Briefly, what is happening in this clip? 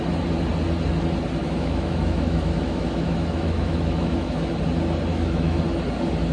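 A steady mechanical hum at a constant pitch.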